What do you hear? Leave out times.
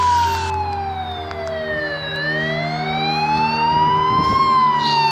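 Ambulance siren on a slow wail.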